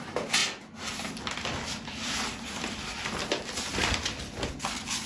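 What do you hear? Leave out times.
A young woman laughing hysterically while the pages of a thick spiral notebook are flipped, the paper rustling and flapping.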